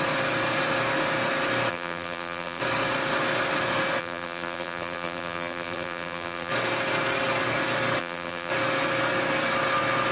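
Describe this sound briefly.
Hyd-Mech S-25P hydraulic horizontal band saw running and cutting down through a square metal bar, a loud, steady machine sound with a constant tone.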